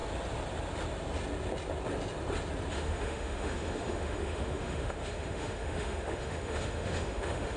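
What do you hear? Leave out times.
Freight train pulling out, its wagons rolling past with a steady rumble and a clickety-clack of wheels over the rail joints.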